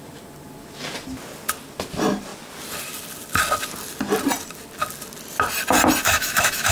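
Spatula scooping fried rice, scraping and tapping against a metal frying pan and a bowl: scattered soft scrapes, then a quick run of sharp clicks about six seconds in.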